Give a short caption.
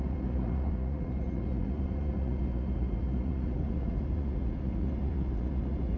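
Steady roar inside an airliner cabin on descent to land, from engine and airflow noise, with a steady hum and a faint high whine running through it.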